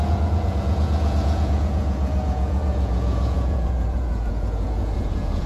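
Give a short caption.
EMD G12 diesel-electric locomotive's EMD 567C engine running close by, loud and steady.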